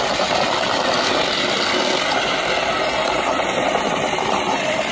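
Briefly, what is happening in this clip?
A steady mechanical running noise from a motor or engine.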